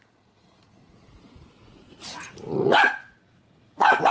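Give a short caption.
Dachshund barking: many short, sharp barks in quick runs of two to four.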